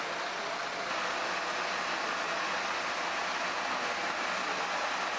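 Fire engine running at idle: a steady low engine hum under a constant rushing noise.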